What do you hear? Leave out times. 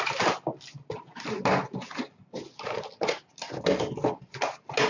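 Hockey card packs being torn open and their wrappers crinkled, with cards shuffled and packs handled: a busy run of short rustles and clicks.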